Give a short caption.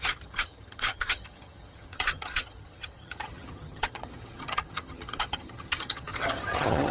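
Handling noises while a small ventilation fan and its vent hood are fitted: many light clicks and clatter.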